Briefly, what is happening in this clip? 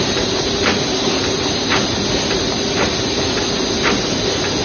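HBJ-D800 paper hamburger box forming machine running.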